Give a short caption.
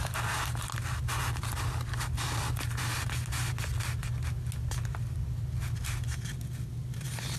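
Paper and card rustling and scraping as journal pieces are handled and tucked into place.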